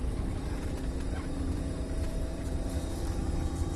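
Steady low rumble of a sleeper bus on the move, heard from inside its cabin, with a faint steady hum over it.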